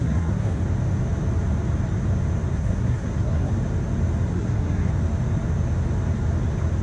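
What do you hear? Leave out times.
A vehicle engine runs with a steady low rumble.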